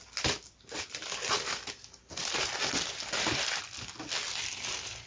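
Packaging crinkling and tearing as it is pulled off a boxed DVD collectible by hand, with a few sharp crackles.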